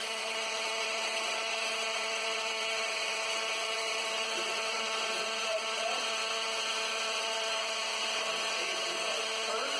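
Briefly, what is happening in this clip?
Plunge router running in a router jig, cutting a shallow concave flute along a wooden baluster: a steady, loud whine of several tones that wavers briefly in pitch now and then as the bit works through the wood.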